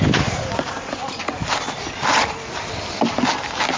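A tennis racket striking a ball once, a single sharp pock about three seconds in, amid faint footsteps on a clay court.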